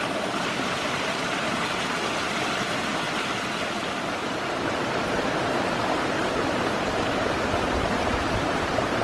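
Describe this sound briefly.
Small stream cascading down over rocks.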